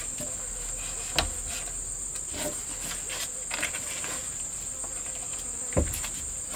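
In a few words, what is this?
rooster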